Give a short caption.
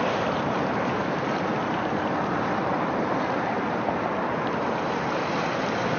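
Steady rush of waves and water along the shore.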